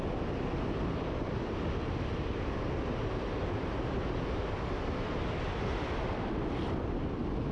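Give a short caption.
Ocean surf breaking and washing up the beach, with wind blowing across the microphone: a steady, unbroken rush of noise with a heavy low rumble.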